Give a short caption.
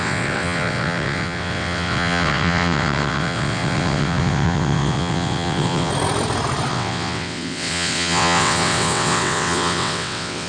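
Two Class 37 diesel-electric locomotives with English Electric V12 engines, top-and-tailing a rail head treatment train, running through the station.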